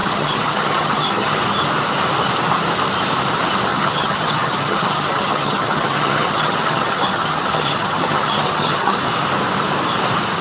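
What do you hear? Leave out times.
Steady, unbroken chorus of summer cicadas shrilling, with a high hissing band over a lower buzz.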